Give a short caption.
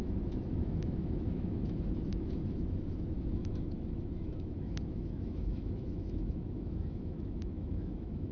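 Jet airliner engines and cabin noise heard from inside the cabin during the takeoff roll and climb-out: a loud, steady roar that eases slightly as the plane climbs.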